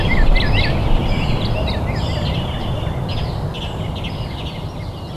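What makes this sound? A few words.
bird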